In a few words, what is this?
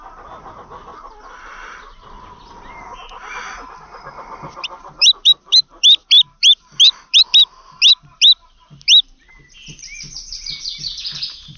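chick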